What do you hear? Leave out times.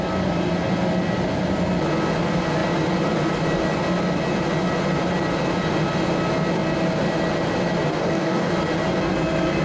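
Steady, loud mechanical drone with a constant whine from aircraft and ground machinery on an airport apron.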